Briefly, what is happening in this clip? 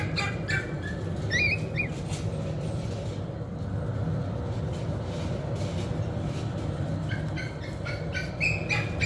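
Short, sharp animal calls coming in several scattered clusters over a steady low hum.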